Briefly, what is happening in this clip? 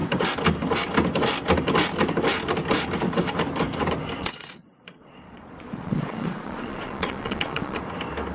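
Socket ratchet clicking in quick, irregular runs as a bolt is undone, with a spanner holding the nut.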